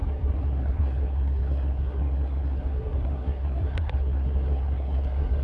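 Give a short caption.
Steady low rumble of a bus's engine and tyres at cruising speed, heard from inside the cabin, with a constant hum over it.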